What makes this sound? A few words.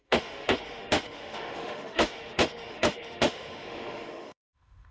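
gunshot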